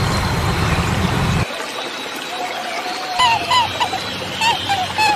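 A series of short animal calls, each bending in pitch, repeating several times a second from about two and a half seconds in, after a steady low rumble that stops about one and a half seconds in.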